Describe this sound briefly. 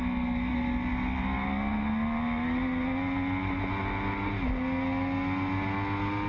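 Triumph Daytona 675's three-cylinder engine running hard at high revs, heard from onboard the bike. Its pitch climbs and drops several times as the rider accelerates and backs off through the corners.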